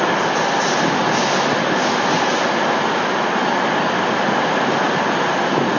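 Northern Class 150 Sprinter diesel multiple unit running slowly into the station: a steady rumble of the train and its wheels on the track.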